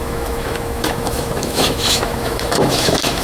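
A few sharp metallic clicks and clinks of a wrench and a threaded steel hose fitting as a hydraulic hose is screwed into the port of a hydraulic pump. The loudest two come near the end, over a faint steady hum.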